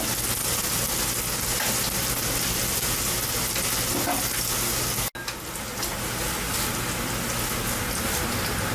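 Bacon sizzling in its rendered fat on a hot baking sheet in the oven: a steady hiss with a few faint ticks and a brief break about halfway through.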